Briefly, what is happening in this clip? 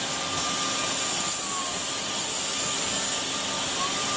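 Edgebanding machine's corner-rounding units running with their dust extraction: a steady machine hum and rush of air, broken by short bursts of high hiss that start and stop sharply.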